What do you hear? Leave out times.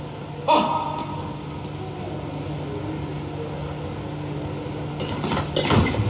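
Badminton rally in an indoor arena: rackets hitting the shuttlecock amid quick footwork on the court.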